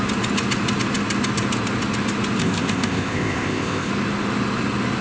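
Stiff-bristled brush stippling on a plastic model's wing root: a quick run of light ticks, about six a second, that stops about two and a half seconds in, over a steady low hum.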